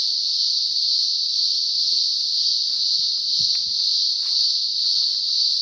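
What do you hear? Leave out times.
A steady, high-pitched chorus of insects that never lets up, with a few faint knocks and rustles.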